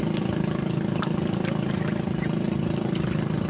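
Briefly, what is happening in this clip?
A motor running steadily at a distance, a low even hum, with scattered faint clicks and taps.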